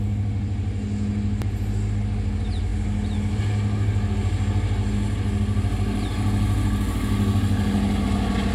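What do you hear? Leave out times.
Diesel multiple unit (DMU) train pulling away and rolling past, with its diesel engine giving a steady low hum over the noise of its wheels on the rails.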